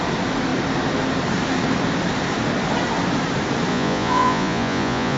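Double-head laser cutting machine running: a steady mechanical hum and hiss from its fans and moving gantry, with two brief high tones, one right at the start and one about four seconds in.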